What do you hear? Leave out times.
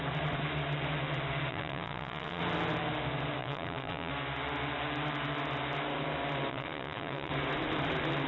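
A hexacopter's electric motors and propellers drone steadily, picked up close by the camera mounted on the craft. The pitch drifts slightly as the thrust changes.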